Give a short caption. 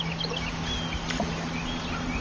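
Birds calling.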